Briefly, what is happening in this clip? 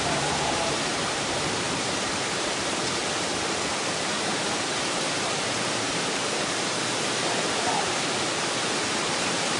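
Steady rain falling, a constant even hiss that does not swell or fade.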